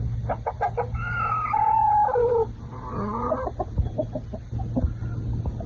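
Chickens: a few short clucks, then a rooster crowing once for about a second and a half, falling in pitch in steps, followed by softer clucks and calls.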